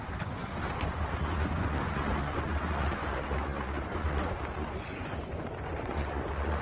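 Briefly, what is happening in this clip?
A vehicle moving along a road: a steady low rumble with wind noise buffeting the microphone.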